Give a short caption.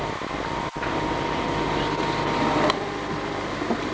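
Indistinct voices buried under a loud, steady hum and hiss from an old video recording's sound track, with a few short bursts of noise.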